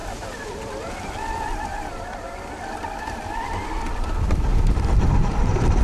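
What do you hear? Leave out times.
Radio-controlled Traxxas X-Maxx monster truck driving over gravel and through grass.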